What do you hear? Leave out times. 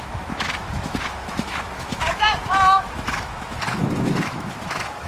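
A horse cantering, its hoofbeats thudding in an uneven run.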